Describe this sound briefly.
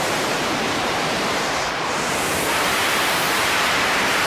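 Wind rushing over the microphone in skydiving freefall, a loud steady rush of noise.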